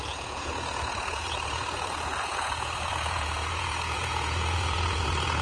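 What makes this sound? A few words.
tractor engine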